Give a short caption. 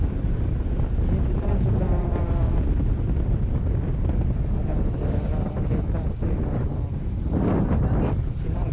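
Wind buffeting the microphone of a moving motorcycle: a loud, steady rush of air, heaviest in the low end, with the bike's running and road noise underneath.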